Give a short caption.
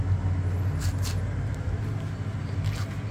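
A steady low mechanical hum, like a motor running at a constant speed.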